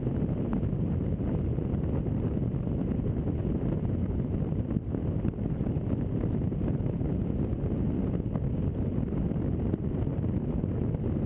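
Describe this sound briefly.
Steady low rumble of a Jeep Rubicon driving a gravel road, heard from a hood-mounted camera, with wind buffeting the microphone and tyre and road noise mixed in.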